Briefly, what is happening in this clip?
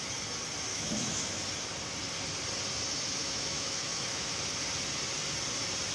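Batch-type seed treater (seed coating machine) running: a steady low hum.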